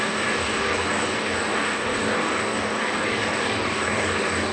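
Electric motor in a converted car's engine bay running steadily, turning the belt-driven power-steering and brake pulleys: an even hum with a faint high whine.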